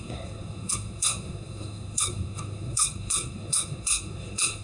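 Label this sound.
squeaky toy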